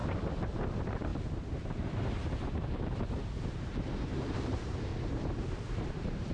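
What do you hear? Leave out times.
Steady wind buffeting the microphone of a moving boat, with water rushing past the hull underneath.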